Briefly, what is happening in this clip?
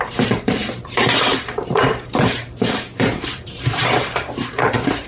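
A spatula stirring and tossing raw carrots, broccoli and mushrooms with olive oil in a large bowl.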